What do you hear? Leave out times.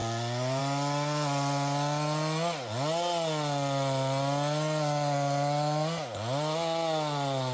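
Two-stroke chainsaw cutting into the soft wood of a kapok trunk, its engine pitch rising and dipping as the chain bites under load.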